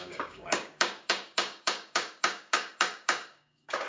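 A hammer striking repeatedly in a steady rhythm: about ten sharp blows at three to four a second, each ringing briefly, with one more blow at the very end.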